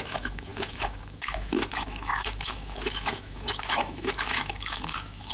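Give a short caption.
A person chewing and biting pieces of cooked lobster meat, with many short sharp mouth clicks and a few longer bursts of chewing noise.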